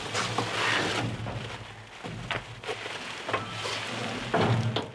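Plastic wrap crinkling and rustling as a packaged window in its wooden shipping buck is handled, with several knocks of the wood frame, the loudest about four and a half seconds in. An engine idles underneath.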